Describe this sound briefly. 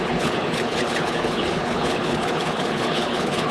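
Steady mechanical hum of a running pellet smoker's fan and motor.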